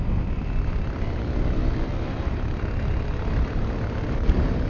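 Single-cylinder dual-sport motorcycle engine running steadily at road speed.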